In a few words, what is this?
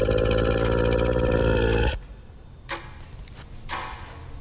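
creature roar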